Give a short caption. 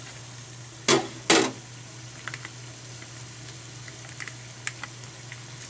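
A metal utensil stirring chicken and potato chunks in a stainless steel pot, scraping and clanking against the pot in irregular strokes.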